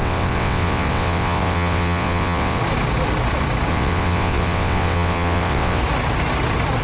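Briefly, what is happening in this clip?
Fire trucks' diesel engines running steadily at a fire scene, a continuous low rumble.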